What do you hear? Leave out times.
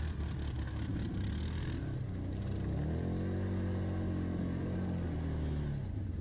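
Kawasaki Brute Force 750 ATV's V-twin engine under way over rough sandy trail, revving up and falling back again and again.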